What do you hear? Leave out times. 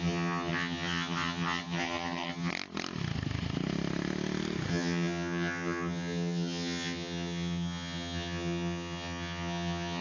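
Suzuki LTR 450 sport quad's single-cylinder four-stroke engine revving up and down again and again as the quad spins donuts on dirt.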